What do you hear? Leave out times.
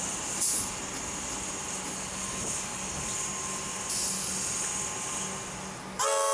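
Comeng electric suburban train running into the platform, with high-pitched wheel squeal over the running noise as it slows.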